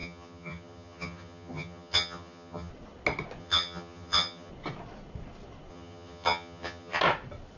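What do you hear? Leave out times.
Metal wire potato masher clinking against a glass mixing bowl while it mashes flour into steamed potatoes.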